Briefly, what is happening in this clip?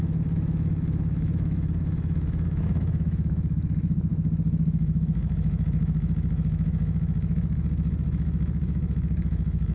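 Kawasaki Vulcan cruiser motorcycle's engine running steadily at an easy parade pace, a low even drone with no gear changes or revs.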